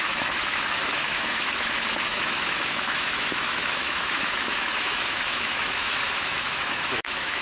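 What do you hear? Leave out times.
Eel pieces deep-frying in hot oil in a cast-iron pan: a steady, loud sizzle with a few faint pops.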